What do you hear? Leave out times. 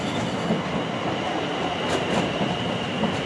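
Greater Anglia Class 720 Aventra electric multiple unit running past at close range, its wheels clicking over rail joints and points.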